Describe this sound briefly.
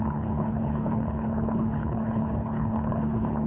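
Royal Enfield Scram 411's 411 cc single-cylinder engine running under way at a steady cruising speed, its note holding a steady pitch.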